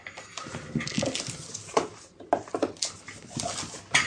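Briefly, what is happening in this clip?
Kittens' claws scrabbling and clattering on a plastic scale tray, with repeated clicks and knocks as they climb on and are lifted off.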